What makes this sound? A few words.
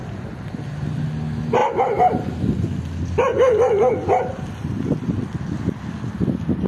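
dog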